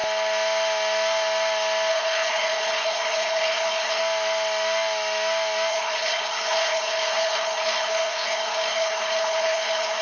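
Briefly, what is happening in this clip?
Band sawmill cutting lengthwise through a Sitka spruce log: the mill's engine runs steadily under load with the blade's hiss of cutting wood, easing slightly in level as the saw head travels away along the log.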